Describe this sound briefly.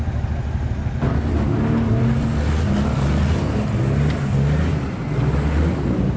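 Off-road 4x4 engines revving as the vehicles crawl through deep mud, the revs rising and falling over and over.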